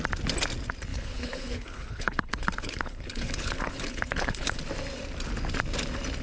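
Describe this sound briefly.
Mountain bike clattering and rattling over rocks on a fast descent: rapid, irregular knocks from the tyres, chain and frame over a steady low rumble.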